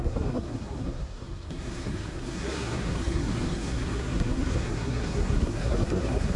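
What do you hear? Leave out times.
Wind buffeting the microphone of a camera riding on a moving motorbike, with engine and road noise underneath.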